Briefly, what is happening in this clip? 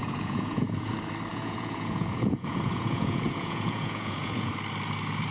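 Swaraj tractor's diesel engine running steadily under load as it pulls a tillage implement through the soil.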